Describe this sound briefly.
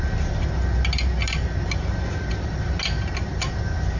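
Scattered metallic clicks and clinks of a bearing puller being set into a flywheel's pilot needle bearing and turned with an open-end spanner, over a steady low hum.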